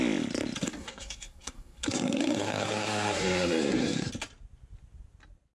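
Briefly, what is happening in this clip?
McCulloch 101 two-stroke kart engine firing up for the first time.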